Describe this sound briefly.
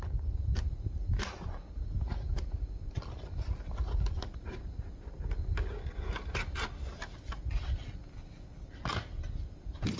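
Cardboard gift box of chocolates being opened by hand: scattered clicks and scrapes as the tape is peeled and the lid lifted off.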